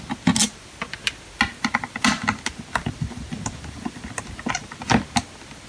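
Scattered light clicks and taps of a small Phillips screwdriver and fingers working the screws and plastic case of an Apple Newton MessagePad during disassembly, coming irregularly with a few sharper clicks among them.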